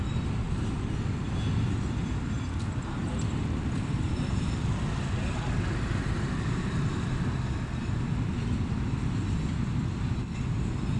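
Container freight train rolling past: a steady low rumble of wagons on the rails.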